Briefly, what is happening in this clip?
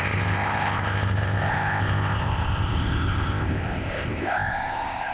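Farm tractor's diesel engine running hard under heavy load, its rear wheels spinning and digging into loose dirt.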